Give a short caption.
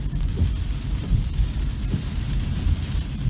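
Heavy rain hitting a car's roof and windshield, heard inside the cabin over a steady low rumble of wind and road noise.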